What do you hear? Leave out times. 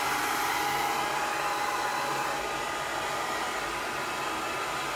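Le Compact hand-held hair dryer blowing steadily, with a faint whine over its rush of air, while hair is blow-dried through a vented brush.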